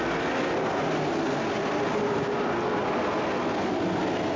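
Engines of dirt-track race trucks running at speed around an oval, a loud, steady drone.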